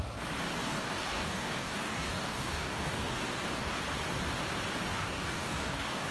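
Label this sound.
river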